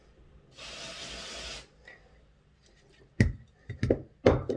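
Aerosol contact cleaner sprayed in one short burst of about a second, followed by a few sharp clicks and knocks.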